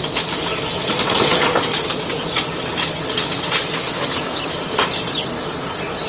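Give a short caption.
Outdoor rural ambience: a steady faint hiss with distant birds calling.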